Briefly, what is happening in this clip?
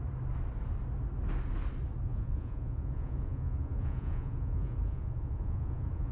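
Tram running along the track.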